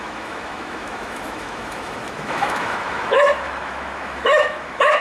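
Young male cocker spaniel barking outdoors: three short barks in the second half, over a steady background hiss.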